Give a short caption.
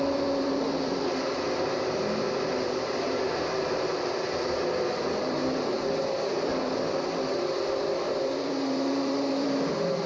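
Beetleweight combat robots fighting: their spinning weapons and drive motors whine at steady pitches that cut in and out over a constant noisy din.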